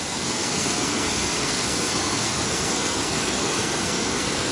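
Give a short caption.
River water rushing and churning white as it pours through the open gates of a barrage, a steady rushing noise.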